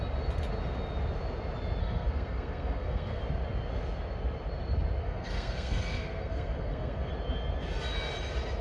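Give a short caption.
Diesel freight locomotives running slowly through a rail yard, with a steady low engine rumble. In the first part the wheels click over the rail joints; later come faint, thin squeals of wheels on curving track.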